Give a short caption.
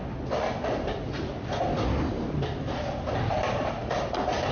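Wooden chess pieces clacking onto boards and chess clocks being tapped during blitz play, many quick sharp clicks throughout, over a steady murmur of voices in a large hall.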